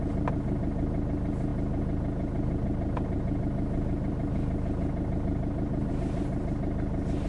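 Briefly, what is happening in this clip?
Mercedes CLC220 CDI's four-cylinder common-rail diesel idling steadily, heard from inside the cabin, on a car that randomly stalls or fails to start. A few faint taps of a stylus on the diagnostic tablet's screen.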